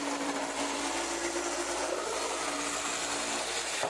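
Electric scroll saw running and cutting wood, a loud steady buzz with a hum. It cuts off near the end.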